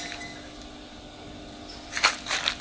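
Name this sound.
room tone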